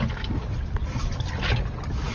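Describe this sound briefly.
Water lapping and dripping around moored boats in light rain, irregular small splashes and ticks over a low rumble.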